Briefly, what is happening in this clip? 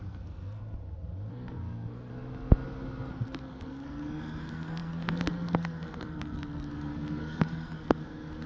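Snowmobile engine running at low to moderate speed, its pitch rising and falling as the throttle changes. Several sharp clicks or knocks sound over it.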